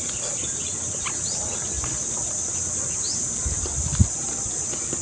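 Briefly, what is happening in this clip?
A steady high-pitched insect drone runs throughout, with scattered sharp clicks and smacks from eating crispy fried pork leg by hand.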